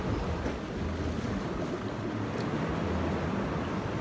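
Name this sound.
sea waves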